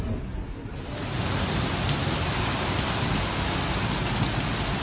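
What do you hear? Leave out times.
A low rumble.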